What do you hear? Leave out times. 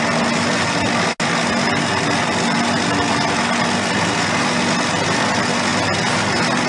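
Electric stand mixer running steadily at low speed, its motor humming and whisk churning cake batter while flour is spooned in a little at a time.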